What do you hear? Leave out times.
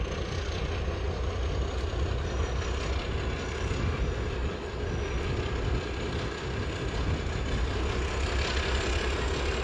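Alco-design diesel locomotive approaching under power: a deep, evenly pulsing engine throb with a thin high whine that slowly rises in pitch, the whole sound growing steadily louder as it comes closer.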